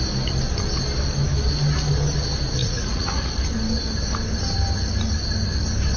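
Steady high-pitched chorus of night insects, crickets trilling without a break, with a sharp click near the end.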